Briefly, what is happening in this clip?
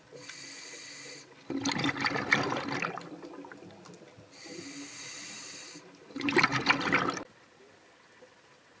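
Scuba diver breathing through an open-circuit regulator underwater.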